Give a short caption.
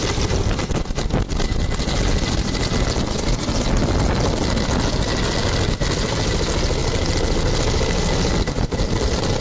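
Loud, steady aircraft engine noise with a thin, high, steady whine running through it.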